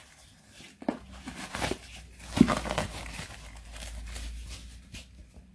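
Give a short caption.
Canvas drawstring pouch being handled and opened by hand.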